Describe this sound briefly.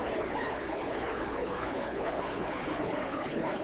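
Crowd chatter of children and adults, many voices talking at once in a large gymnasium hall, steady throughout with no single voice standing out.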